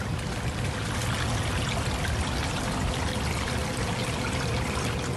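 Small stream flowing and trickling steadily, with many fine little splashes.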